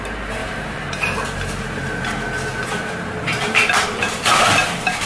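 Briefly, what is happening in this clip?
Metal utensils clinking and scraping against a ceramic plate while spaghetti is plated, with a few sharp clicks.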